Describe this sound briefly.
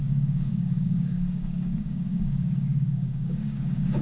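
A steady low hum or drone.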